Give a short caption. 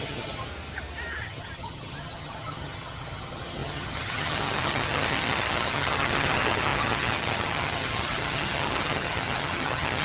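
Small waves breaking and washing up a sandy beach.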